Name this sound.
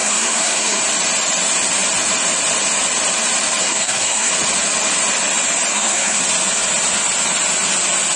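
blower fan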